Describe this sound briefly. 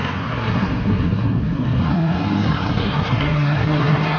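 Engines of a pack of hobby-class racing pickup trucks running at speed on an oval track, several engine notes overlapping and rising and falling as the trucks pass.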